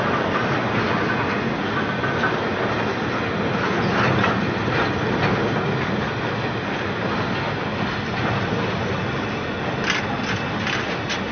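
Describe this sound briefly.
Container flat wagons of a long freight train rolling past, steel wheels running steadily on the rails.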